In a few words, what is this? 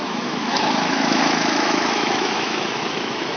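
vehicle engine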